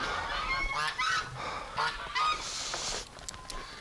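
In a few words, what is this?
goose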